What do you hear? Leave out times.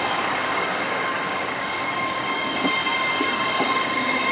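GWR Intercity Express Train running along the platform.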